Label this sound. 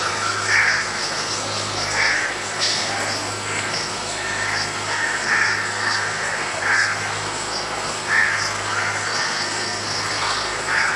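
animal call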